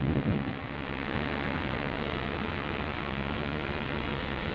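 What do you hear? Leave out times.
Kaiser spider excavator's engine running steadily under load as its boom and bucket dig soil.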